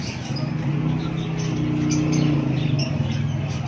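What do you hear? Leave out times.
Lovebirds chirping and squawking in short, scattered high calls.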